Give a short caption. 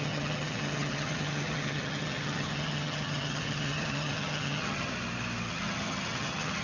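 Tractor diesel engine running while working a flooded rice paddy.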